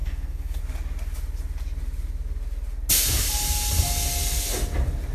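Sudden loud hiss of compressed air venting from a standing Tobu 8000-series electric train. It lasts about two and a half seconds, with a faint whistle inside it. A steady low hum runs underneath.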